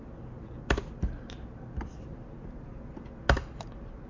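A few faint, scattered keystrokes on a computer keyboard, about six clicks with uneven gaps between them.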